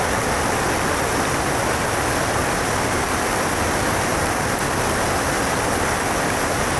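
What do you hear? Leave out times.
Steady rush of flowing river water, an even noise that holds the same level throughout.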